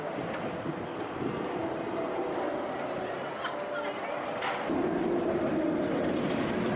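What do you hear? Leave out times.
Steel inverted roller coaster train running along its track.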